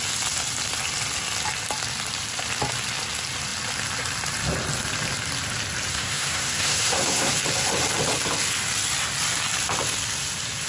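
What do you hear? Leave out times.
Beef and thick-cut Japanese long onions (negi) sizzling steadily as they stir-fry in a nonstick frying pan, turned with a spatula and chopsticks, with now and then a light scrape of the utensils against the pan.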